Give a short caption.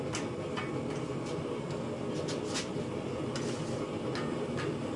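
Light hammer taps on metal over a steady mechanical hum.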